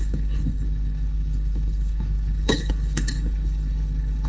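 Metal spoon clinking against a glass mixing bowl while stirring seasoned chicken wings. There are a handful of sharp clinks, the loudest a little under three seconds in and a quick pair just after, over a steady low hum.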